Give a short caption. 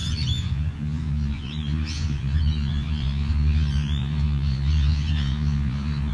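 Birds chirping and calling with many short, quick chirps, over a steady low drone.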